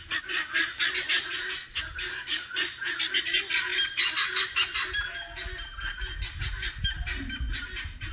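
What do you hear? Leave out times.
A flock of chickens clucking and calling.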